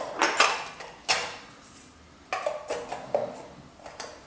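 Sharp metallic clanks and knocks from a prewar Lionel standard gauge pressed-steel hopper car being handled and set down, about half a dozen separate strikes, each with a brief ring.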